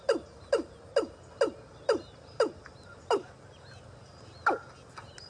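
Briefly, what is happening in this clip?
A rail calling.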